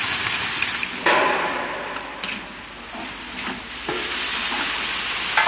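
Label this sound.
color sorter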